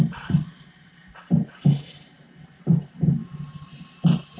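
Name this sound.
heartbeat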